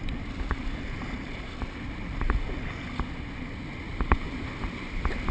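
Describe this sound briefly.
Double-bladed kayak paddle strokes dipping and splashing in the sea, with water washing along the kayak and wind on the microphone. Scattered sharp knocks throughout.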